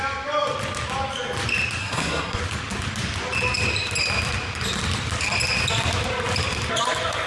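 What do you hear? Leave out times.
Basketball practice in a gym: basketballs bouncing on the hardwood court, with short high squeaks of sneakers on the floor and players and coaches calling out indistinctly.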